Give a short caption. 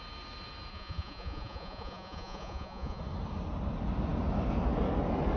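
Jet aircraft passing close, growing louder.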